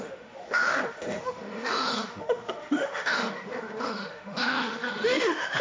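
Yorkshire terrier growling in rough, repeated bursts, protesting at being held and tickled.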